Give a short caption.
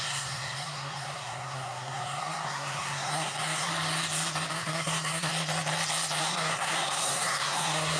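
Old tractor's diesel engine running hard under full load while dragging a tractor-pulling sled.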